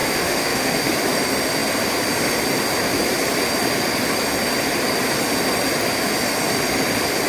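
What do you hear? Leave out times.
Rushing water of a shallow rocky stream cascading over boulders: a steady, even rush that holds the same level throughout.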